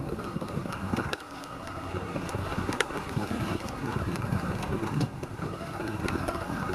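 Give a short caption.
A boat's engine running steadily at low revs, with wind buffeting the microphone.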